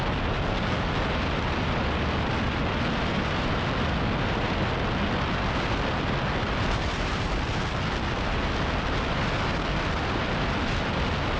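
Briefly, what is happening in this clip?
Steady, loud wind rush on an action camera's microphone on a moving motorbike at road speed, an even noise with no clear engine note standing out.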